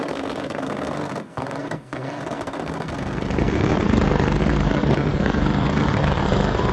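Straight-piped, turbocharged Peterbilt diesel revving hard in a burnout, dropping off briefly twice. About two and a half seconds in it gives way to a louder, rougher diesel rumble as the truck runs under heavy throttle.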